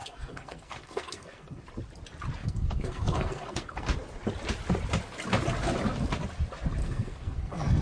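Sea water lapping and trickling against a boat's hull, with scattered small splashes and clicks and an uneven low rumble.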